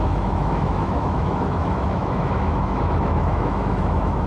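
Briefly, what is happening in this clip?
SMRT C751B metro train running at a steady speed between stations, heard inside the passenger car: a steady rumble of wheels on rail with an even mid-pitched hum.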